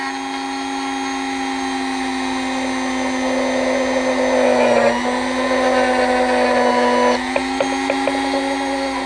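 Dremel 4000 rotary tool running with a steady high whine as a small bit grinds into the corners of an ESC case. The pitch sags briefly about halfway through as the bit bites in, and a few sharp clicks come near the end.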